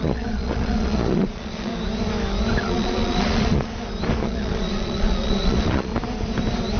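3DR Solo quadcopter's electric motors and propellers whining steadily, the pitch wavering as the drone holds and turns. Wind buffets the microphone. The sound dips briefly twice.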